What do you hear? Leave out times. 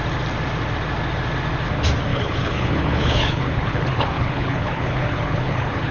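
Tractor engine running at a steady speed while it drives a PTO slurry pump set in a manure pit, with a few brief clicks over the drone.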